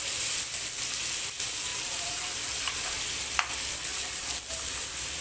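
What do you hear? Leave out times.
Mutton chops sizzling steadily as they fry in oil in a kadhai over a very low flame.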